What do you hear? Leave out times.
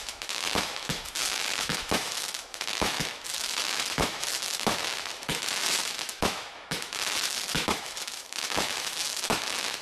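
Aerial fireworks going off in quick succession, starting suddenly.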